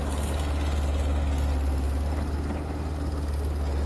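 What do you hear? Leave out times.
CAT crawler excavator's diesel engine running, working harder for two long stretches as it digs and swings loads of dirt into a dump truck, with a few sharp knocks.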